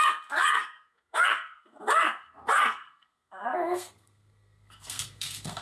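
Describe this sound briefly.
Pomeranian barking repeatedly in quick groups of two to four short barks.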